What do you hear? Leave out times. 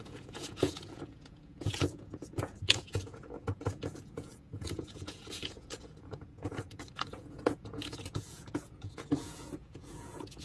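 Half sheet of A4 paper handled and folded by hand: irregular rustling and crinkling as it is creased, with a few louder sharp crackles.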